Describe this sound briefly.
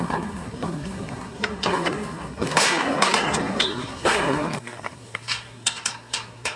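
Hammering and metal clanking: many sharp knocks, some in quick runs, against the steel-clad base of a chicken tractor while a metal chick lift is fitted to it. Between the runs there are stretches of scraping and handling noise.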